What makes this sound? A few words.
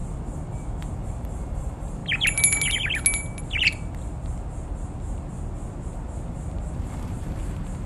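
budgerigar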